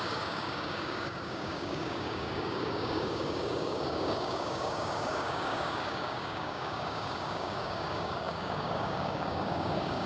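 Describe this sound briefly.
A pair of Douglas A-4 Skyhawk turbojet engines running at low power as the jets taxi onto the runway.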